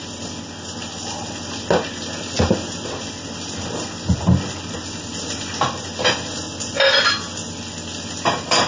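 Pots, pans and metal utensils knocking and clinking, about eight separate strikes spread irregularly, one of them a short ringing clink, over a faint steady sizzle of meat frying in a pan.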